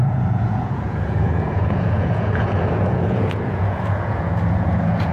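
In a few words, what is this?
car engine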